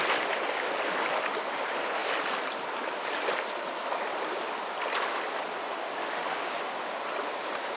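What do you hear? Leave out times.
Shallow, fast river running over a stony riffle.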